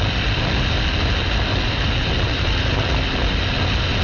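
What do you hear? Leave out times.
Suzuki Boulevard M109R's large V-twin idling with an even pulse.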